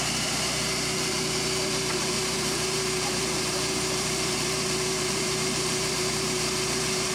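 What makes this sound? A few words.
vacuum motor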